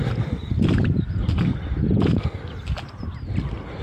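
Footsteps on wet concrete runway slabs, a step about every three quarters of a second, growing quieter after about two and a half seconds.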